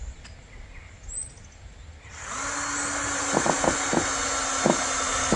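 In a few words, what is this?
drill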